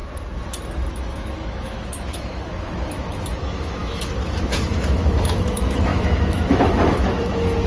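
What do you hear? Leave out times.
Interior running noise of an NJ Transit Multilevel passenger coach in motion: a steady low rumble of wheels on rail with scattered clicks and knocks.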